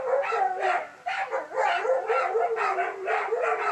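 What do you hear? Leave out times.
Two dogs barking and howling in quick, overlapping calls, set off by a siren that one of them, Papa, cannot stand.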